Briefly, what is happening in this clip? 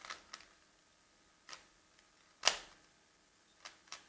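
Plastic Rubik's Cube layers being turned by hand, each turn a sharp clack: about nine at uneven intervals, some in quick pairs.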